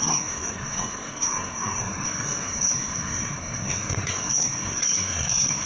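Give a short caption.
A cricket chirping.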